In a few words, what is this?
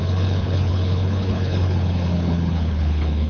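jeep engine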